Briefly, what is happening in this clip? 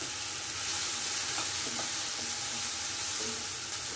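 Sliced red pepper and spring onion sizzling in hot olive oil in a frying pan, with a steady hiss. A wooden spatula stirs them, scraping and tapping against the pan now and then.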